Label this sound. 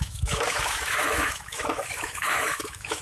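water splashing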